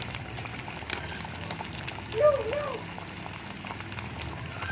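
Batter-coated banana fritters frying in hot oil, the oil sizzling and crackling steadily. About halfway through, a short two-note chirp rises and falls and is the loudest sound.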